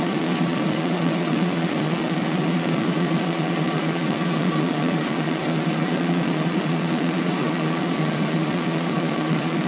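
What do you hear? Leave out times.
Wood lathe running steadily at high speed, a rag held against the spinning turned wood to burn in friction polish. A constant whir with a steady hum and no change in speed.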